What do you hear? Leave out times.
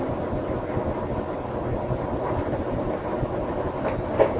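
A steady background hum with a few sharp little clicks of metal tweezers on small brass photo-etched parts.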